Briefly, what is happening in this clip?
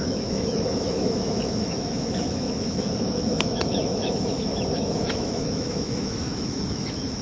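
Steady high-pitched chorus of insects over a continuous low rumble.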